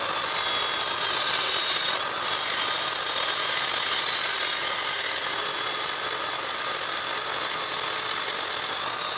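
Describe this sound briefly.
Dremel 3000 rotary tool, mounted as a lathe tool post grinder, whining at high speed as its abrasive stone grinds a turning metal workpiece and throws sparks. The high whine wavers and dips in pitch now and then.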